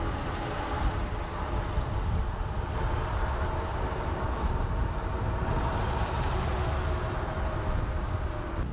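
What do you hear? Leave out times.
Riding noise from a Lectric XP electric bike on a city street.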